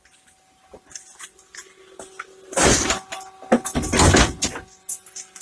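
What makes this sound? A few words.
thump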